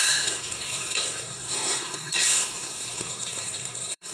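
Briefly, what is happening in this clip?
Mutton masala sizzling in a kadai while a perforated steel ladle stirs and scrapes through it.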